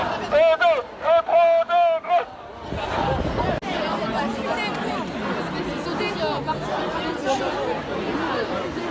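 Young protesters shouting loudly in high voices for about three seconds, then a crowd of many voices chattering together at a street protest.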